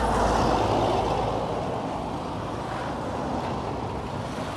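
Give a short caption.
Road traffic: cars, trucks and motorcycles driving past, a steady rumble of engines and tyres that swells and fades as vehicles go by.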